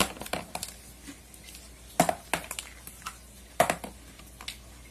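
A ping-pong ball batted by a cat, knocking against the floor and walls of a clear plastic storage box: a scatter of sharp, light knocks, some in quick pairs.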